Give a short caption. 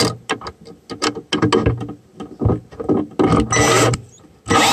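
Cordless drill/driver driving the mounting screws of an outlet into its electrical box, its motor whining in several short bursts.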